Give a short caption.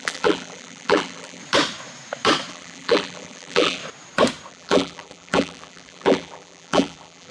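Machete chopping into the base of a green bamboo culm.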